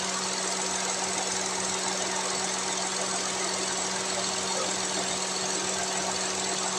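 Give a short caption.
Mitsubishi Mirage G4's 1.2-litre three-cylinder MIVEC engine idling steadily under the open hood, with an even hum that does not change.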